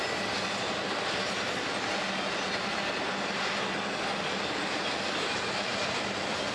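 Freight cars of an intermodal trailer train passing close by: a steady, loud running noise of steel wheels on the rails with a constant low hum.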